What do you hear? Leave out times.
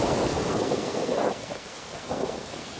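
Sea waves washing onto a sandy beach, with wind rumbling on the microphone.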